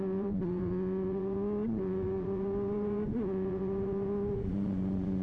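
Kawasaki Z1000 inline-four engine running steadily under way at road speed, its pitch stepping a few times, over rushing wind noise.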